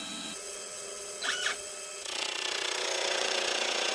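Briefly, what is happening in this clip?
Milling spindle's gear cutter cutting teeth into a metal gear blank, with loud, steady cutting noise over the running motor.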